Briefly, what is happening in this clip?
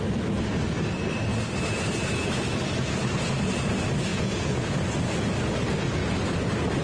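Freight cars of a mixed freight train rolling past at close range: steel wheels running loud and steady on the rails, with a clickety-clack as the wheels cross rail joints.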